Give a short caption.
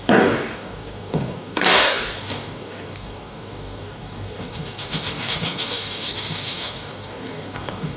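Sugarcraft tools handled on a plastic veining board.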